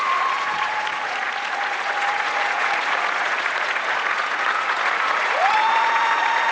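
Studio audience applauding steadily. About five and a half seconds in, a held tone rises in pitch over the clapping and then holds.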